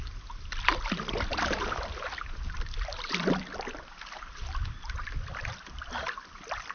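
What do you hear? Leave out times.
Paddle strokes splashing in lake water, irregular, with wind rumbling on the microphone underneath.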